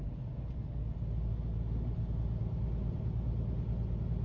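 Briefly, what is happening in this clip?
Semi-truck's diesel engine and road noise droning steadily inside the cab while driving on the highway.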